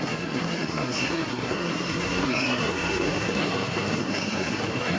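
Loud, steady rumble of street traffic, with three short high chirps spaced a second or two apart.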